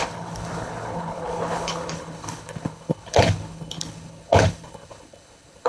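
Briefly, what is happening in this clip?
A spatula scraping yogurt out of a plastic tub and tapping against a plastic mixing bowl: scattered light clicks and knocks.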